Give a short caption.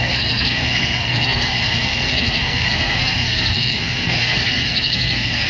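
Chorus of night insects trilling steadily, faint and high-pitched, with no firework bangs.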